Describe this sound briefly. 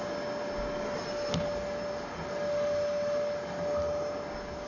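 Zero G F3D canister vacuum with its powerhead, switching on and spinning up to a steady high whine.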